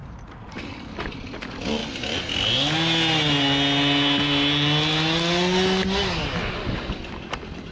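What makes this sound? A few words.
chainsaw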